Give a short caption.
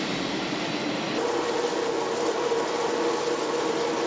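Boeing 787's auxiliary power unit, a small gas turbine in the tail, spooling up.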